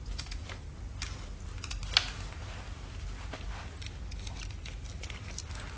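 Low, steady room rumble with scattered small clicks and rustles of handling, as a pair of wire-rimmed glasses is slowly taken off; one sharper click comes about two seconds in.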